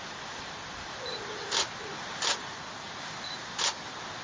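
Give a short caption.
Camera shutter firing: about a dozen sharp clicks, some single and some in quick bursts of two or three, over a faint steady hiss.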